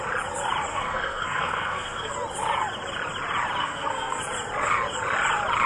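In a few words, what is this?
animal chorus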